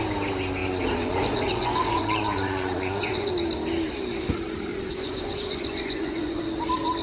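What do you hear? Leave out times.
Insects trilling steadily.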